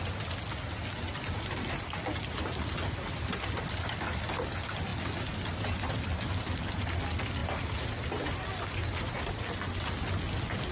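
Hailstorm: heavy rain falling steadily, with scattered sharp ticks of hailstones striking the ground and nearby surfaces.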